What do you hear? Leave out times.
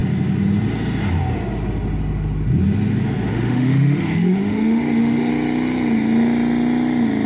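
Ford 6.4L Power Stroke twin-turbo V8 diesel in a Super Duty pickup.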